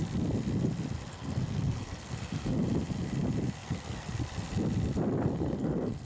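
Small TVR1a twin-cylinder vertical steam engine running on steam from a model Yarrow boiler: an uneven low clatter under a faint steady high hiss.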